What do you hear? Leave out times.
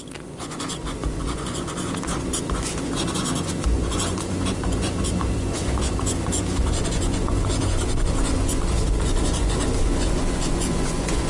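Pencils scratching on notebook paper, fading in from silence over a steady low room hum.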